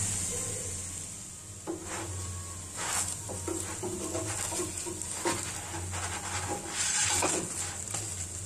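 A wooden spatula scraping and tapping against a nonstick frying pan in a series of short strokes, the loudest about six and a half seconds in, as a batter pancake frying in mustard oil is pressed and moved, with a faint sizzle of frying.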